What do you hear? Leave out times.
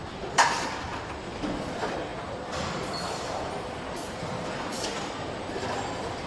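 Car assembly plant floor noise: a steady background of machinery with a few sharp clanks and knocks.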